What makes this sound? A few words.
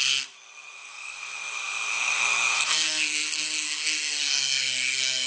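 rotary tool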